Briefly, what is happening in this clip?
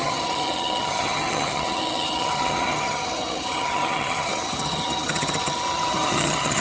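Electric hand mixer running steadily, with a continuous motor whine as its beaters whip a creamy mixture in a bowl.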